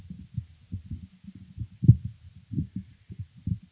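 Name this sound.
thumps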